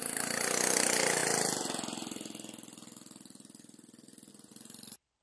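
Mini ATV's Honda GX200 single-cylinder four-stroke engine running as the ATV drives past. It is loudest about a second in, then fades as it moves away, and cuts off suddenly about five seconds in.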